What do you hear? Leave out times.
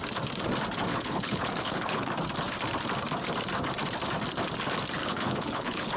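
Wind-driven large hail and rain pelting a vehicle in a severe thunderstorm. It is a dense, steady noise that shifts abruptly a few times.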